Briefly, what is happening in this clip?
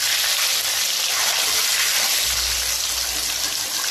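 Whole boiled potatoes sizzling steadily as they fry in refined oil in a metal kadai. They are turned with a metal spatula that scrapes against the pan a few times.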